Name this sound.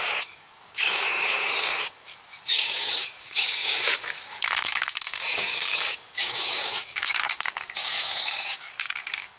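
spray can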